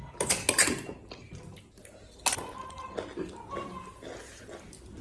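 Eating at a table: a metal spoon clinking and scraping against dishes, and snail shells being handled on a plate, with a few short noisy bursts early on and a sharp click about halfway through.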